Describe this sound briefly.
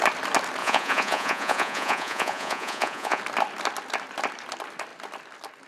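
A large seated audience applauding.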